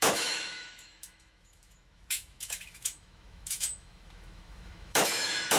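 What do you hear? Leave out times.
Pistol shots cracking in a closed range room, each trailed by a metallic ring.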